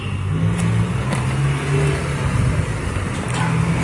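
A car engine running at low speed, a steady low hum that rises and falls slightly in pitch.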